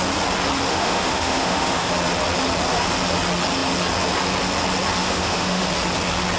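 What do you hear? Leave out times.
Loud, dense, steady din of many video soundtracks layered over one another, blurred into one wash of noise with a few steady low hums running through it.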